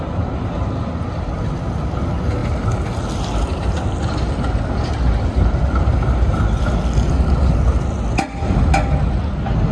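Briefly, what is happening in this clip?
Street traffic on a wet road: a steady hiss of tyres with trams running and a faint held hum.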